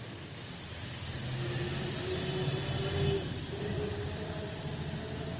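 Low rumble of a passing road vehicle, swelling about one and a half seconds in, with a held tone in the middle and a fainter one near the end.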